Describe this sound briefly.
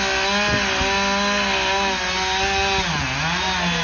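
Chainsaw cutting through heavy timber bridge runners. The engine runs at high revs and its pitch dips again and again as the chain bogs down in the wood.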